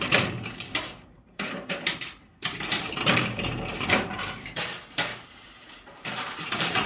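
Coins dropping into a coin-pusher arcade machine and clinking against the coin piles and metal shelves, mixed with the clicking of the machine's mechanism. The clatter comes in bursts with brief lulls, and is quieter for a stretch near the end.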